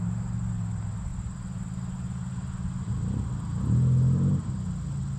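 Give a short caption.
Supercharged Buick 3800 V6 with a full 3-inch exhaust running at low revs some way off, a steady low rumble.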